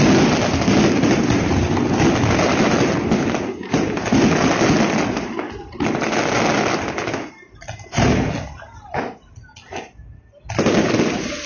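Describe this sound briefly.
Fireworks display.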